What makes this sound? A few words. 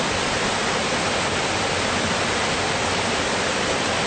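stream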